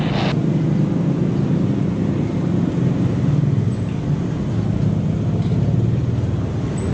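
Steady, loud low rumble of engine noise with no break. A clipped radio voice trails off in the first half-second.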